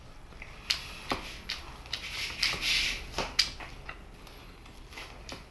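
Close-up eating sounds: chewing, with scattered small wet clicks and smacks of mouth and fingers picking at braised pork in a bowl.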